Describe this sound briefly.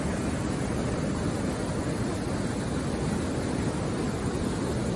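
Brown floodwater rushing over a weir: a loud, steady rush of churning white water, the river in spate.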